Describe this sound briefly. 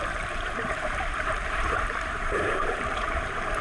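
Muffled water noise picked up by a camera in an underwater housing, water rushing and sloshing around it, with scattered small clicks.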